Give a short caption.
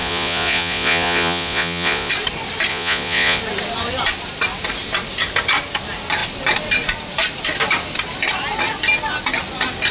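Two metal spatulas scraping and clacking against a large hawker wok in quick, irregular strokes, over a steady sizzle of food frying in oil.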